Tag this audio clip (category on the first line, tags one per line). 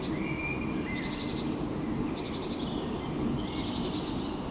Soundscapes > Nature
modified-soundscape
sound-installation
field-recording
weather-data
raspberry-pi
artistic-intervention
phenological-recording
nature
data-to-sound
soundscape
natural-soundscape
Dendrophone
alice-holt-forest